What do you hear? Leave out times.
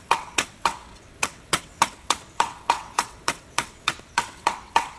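Knife chopping water snake meat on a round wooden chopping block.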